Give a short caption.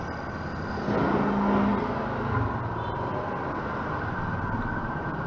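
Honda motor scooter's engine running as it rides slowly, with street traffic noise around it.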